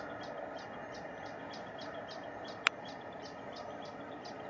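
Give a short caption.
Brown-headed nuthatches calling.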